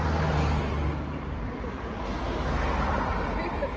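Cars passing close on a dual carriageway: engine hum and tyre noise from a near car at the start, then a second wave of road noise about three seconds in as another car goes by.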